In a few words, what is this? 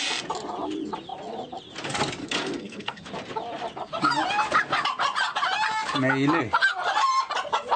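chicken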